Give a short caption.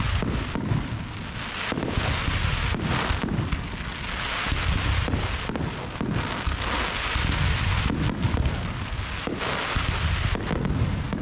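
Professional fireworks display.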